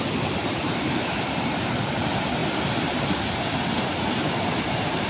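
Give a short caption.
Waterfall in full flood, a heavy volume of brown, muddy water pouring over rock ledges and churning into foaming rapids below: a steady rushing roar.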